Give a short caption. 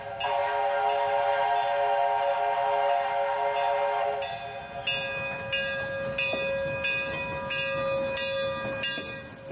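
Iowa Interstate 6988, a Chinese-built QJ steam locomotive, blows a long, loud multi-note steam whistle as it approaches.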